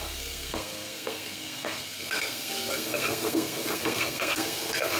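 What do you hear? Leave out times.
Vegetables and drumstick pieces sizzling in melted butter in a pressure cooker while a spoon stirs them, scraping and knocking against the pot.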